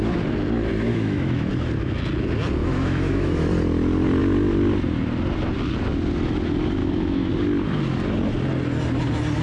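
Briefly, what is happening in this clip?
KTM 450 SX-F's single-cylinder four-stroke engine, heard from the rider's seat, revving hard under racing throttle. Its pitch climbs and drops over and over as the throttle is opened and rolled off through corners and straights.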